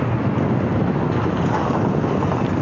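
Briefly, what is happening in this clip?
Steady road traffic noise: cars, motorcycles and a light truck passing close by, with wind rumbling on the microphone.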